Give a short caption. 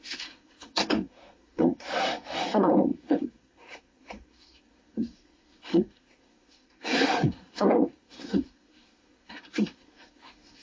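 New wooden floor boards being laid on wooden joists: sharp knocks as boards drop against each other and the joists, with a few longer scrapes as they are slid into place.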